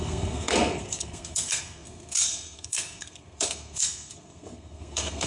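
About ten sharp gunshots from a .22 Long Rifle AR-style short-barreled rifle with a 4-inch barrel, fired at an uneven pace. The shot about half a second in is the loudest.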